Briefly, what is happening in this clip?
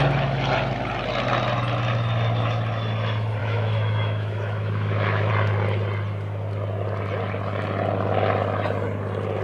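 A Spitfire LF Mk.Vb's Rolls-Royce Merlin V12 engine and propeller droning as the fighter flies by in a display.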